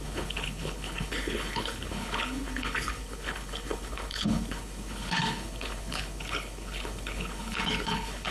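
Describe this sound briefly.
Close-up chewing of a mouthful of rice, with small wet mouth sounds throughout. A few louder, sharp clicks stand out, chopsticks knocking on the plate.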